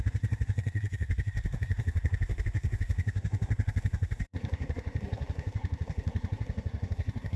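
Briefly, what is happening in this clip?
Four-wheeler (ATV) engine running at a steady, rapid putter, heard close up from the rider's seat.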